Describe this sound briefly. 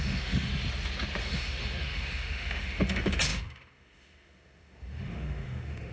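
Wind buffeting the microphone.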